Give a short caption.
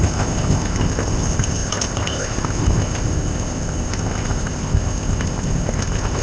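Wind blowing on the microphone over choppy water lapping at a kayak's hull, with a few faint ticks.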